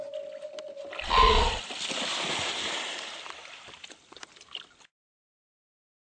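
A steady held tone, cut off about a second in by a sudden loud, deep thump and a rushing noise that fades over about three seconds before the sound cuts out abruptly.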